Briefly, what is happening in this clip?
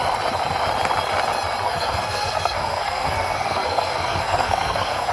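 A plastic toy cement mixer truck pushed by hand along rough concrete: its plastic wheels and gears give a steady, fast rattle.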